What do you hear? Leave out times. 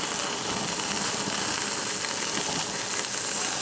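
Slices of Jeju black pork sizzling and crackling on a hot cast-iron grill plate, a steady frying hiss.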